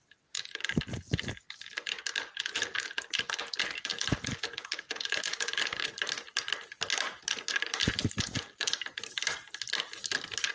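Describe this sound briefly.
A utensil stirring ice in a plastic container: rapid clicking and scraping against the container's walls, in runs broken by short pauses.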